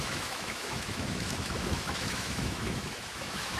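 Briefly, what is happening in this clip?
Water rushing along the hull of a wooden gaff-rigged yawl under sail.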